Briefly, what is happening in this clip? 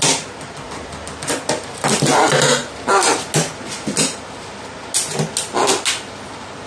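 A crow's beak and claws tapping and clicking irregularly on a metal sheet and on wooden chopsticks, with a few short, throaty calls from the crow in between.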